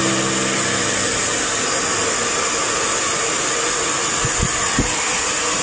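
Handheld hair dryer blowing steadily, a constant airy rush, with three short low thumps about halfway through.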